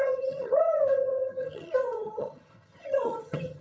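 A person's voice imitating a wolf: about four drawn-out, wavering howls and whines, the longest held for about a second.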